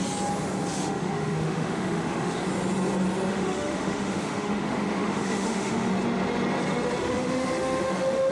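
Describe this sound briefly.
Melbourne suburban electric multiple units on the move: a Siemens train running along the platform with a steady motor whine over wheel noise on the rails, and a Comeng train approaching.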